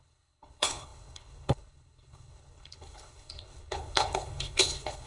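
Oil heating in an unglazed clay cooking pot on a gas burner, giving sparse ticks and small pops over a low steady hum. The pops come more often from about four seconds in.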